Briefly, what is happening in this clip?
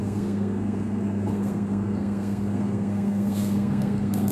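A machine's steady low hum, even in pitch and level.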